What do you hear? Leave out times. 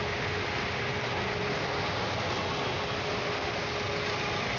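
Steady street noise from a police foot march and its convoy, with vehicle engines running slowly and a faint constant hum through it.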